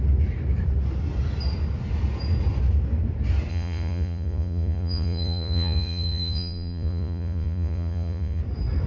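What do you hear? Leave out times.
Freight train cars, mostly covered hoppers, rolling past at close range.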